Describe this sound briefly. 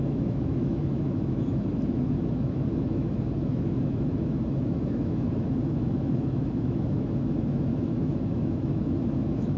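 Steady cabin roar of a Boeing 767-300ER climbing after takeoff, engine and airflow noise heard through the cabin wall, deep and even throughout.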